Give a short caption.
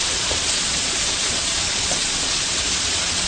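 Thin-sliced pork belly wrapped around shrimp, with king oyster mushroom slices, sizzling steadily on a hot grill plate.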